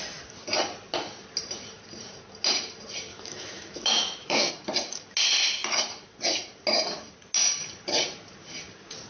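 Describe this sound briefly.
Metal spoon scraping and clinking against a metal kadai as a dry mix of coarsely ground roasted peanuts, spices and chopped coriander is stirred, in quick irregular strokes.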